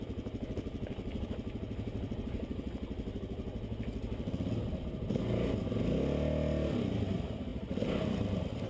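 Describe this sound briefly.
Dirt bike engine running at low speed while riding over rocky steps, the revs rising and falling.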